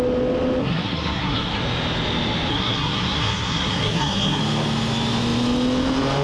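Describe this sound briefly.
Onboard sound of a 675 three-cylinder sport motorcycle ridden hard on track: the engine revs climb through the gears, stepping back down at each shift, over heavy wind rush.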